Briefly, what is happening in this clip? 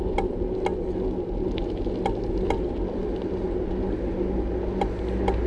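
Bicycle riding noise: a steady rumble from the tyres and the moving bike.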